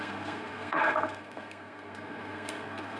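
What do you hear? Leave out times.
Kitchen utensils knocking and clinking against a bowl during batter preparation. The clinks are scattered.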